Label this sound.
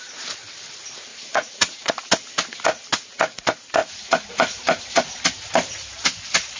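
knife chopping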